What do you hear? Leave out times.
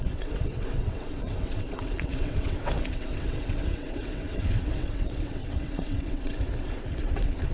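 Trek Marlin 5 mountain bike rolling fast down a dirt trail: a continuous low rumble of tyres on dirt and wind over the microphone, with frequent short rattles and knocks from the bike over bumps.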